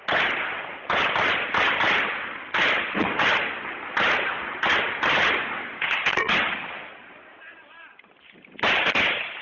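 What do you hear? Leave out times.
Heavy gunfire at close quarters: many very loud shots in rapid, overlapping runs.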